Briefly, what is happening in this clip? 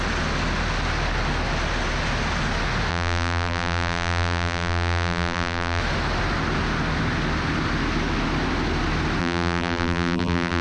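Cessna 150's Continental O-200 four-cylinder engine and propeller running steadily in flight, heard from under the wing with heavy wind rush over the microphone.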